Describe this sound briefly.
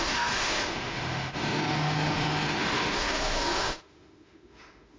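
Electric angle grinder with a pink sanding pad running against the edge of a granite countertop: a steady motor whine over a loud hissing grind.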